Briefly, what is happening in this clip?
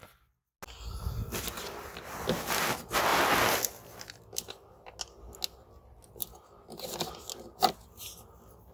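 Hands working a mirror wiring harness and its rubber grommet through a car's door frame: rustling, crackling and scattered sharp clicks of plastic and rubber.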